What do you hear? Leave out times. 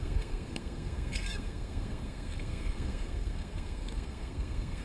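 Sharp knocks and splashes of a bluefish being gripped and landed against a plastic fishing kayak's hull, about five in all, the last as the fish is lifted aboard, over a steady low rumble of wind and water.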